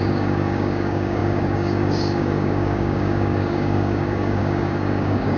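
MeacoDry Arete One 25L dehumidifier running with a steady low hum, its top control panel vibrating against the casing: a fault the owner has had on two of these machines.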